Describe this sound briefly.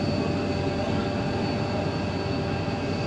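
Gas turbine running steadily: a high whine in several tones over a low hum and rumble.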